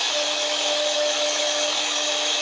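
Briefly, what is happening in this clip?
CNC router spindle running with a thin end-mill bit cutting grooves into a wooden sheet, a steady high cutting noise.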